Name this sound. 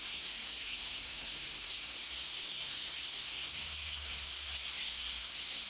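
cicada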